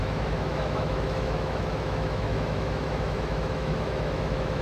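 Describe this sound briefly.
A large engine running steadily, with a constant hum and faint voices in the background.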